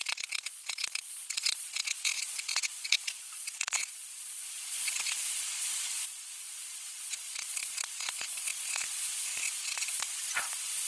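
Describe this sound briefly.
Pressurised spray nozzle hissing into a bare diesel engine block.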